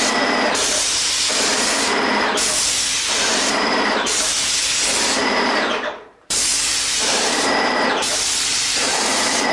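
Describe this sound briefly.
Airless paint sprayer (Wagner 250 M piston-pump unit) spraying wall paint through the gun's tip.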